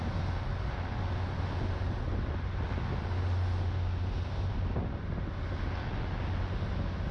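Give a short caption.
Pilot boat running under way, heard on board: a steady low engine drone with rushing noise and wind buffeting the microphone.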